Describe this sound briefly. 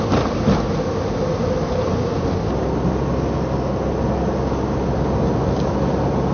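Mazda NC Roadster's four-cylinder engine running steadily with road noise, heard from the open-top cabin while driving slowly.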